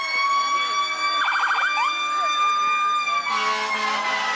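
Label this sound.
siren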